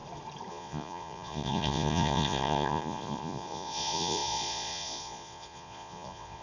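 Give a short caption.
Scuba diver breathing through a regulator underwater.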